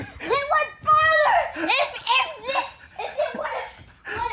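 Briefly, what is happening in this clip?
Children shrieking, shouting and laughing excitedly.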